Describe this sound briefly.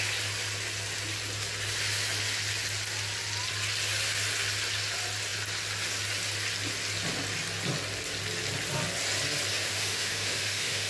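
Hot oil sizzling steadily as marinated fish pieces deep-fry in a kadai, a continuous even hiss.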